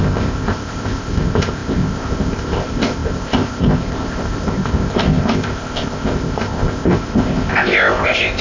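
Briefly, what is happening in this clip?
Disneyland Railroad passenger car rolling along the track: a steady low rumble of the running train, with scattered short knocks and clacks from the wheels and cars.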